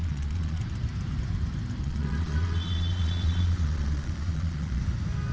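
Several large cruiser motorcycles riding slowly past in a group, their engines running with a steady low rumble. A faint higher tone rises above the rumble about halfway through.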